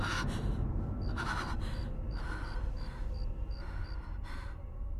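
A woman breathing hard in short gasps after waking with a start, about one breath a second. A cricket chirps steadily in the background.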